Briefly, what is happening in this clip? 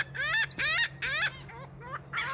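Laughing gull calling.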